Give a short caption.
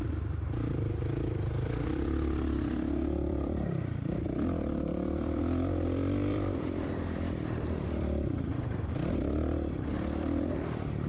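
2007 Suzuki RM-Z450's four-stroke single-cylinder engine being ridden hard on a motocross track, its revs rising and falling again and again as the throttle is opened and shut.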